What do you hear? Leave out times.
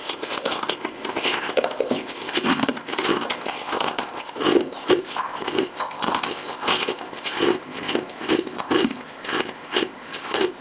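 Close-miked crunching and chewing of hard crushed ice: dense, irregular crackling bites throughout, with a metal spoon scooping the ice. A faint steady hum lies underneath.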